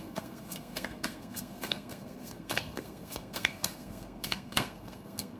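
A tarot deck being shuffled by hand: a run of irregular crisp card flicks and clicks.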